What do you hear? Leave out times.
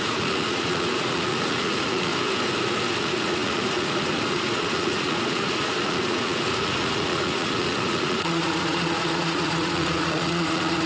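Turbo EHM 899 countertop blender switched on with its speed knob after a few light clicks, the motor running loud and steady as it blends a full jug of fruit juice.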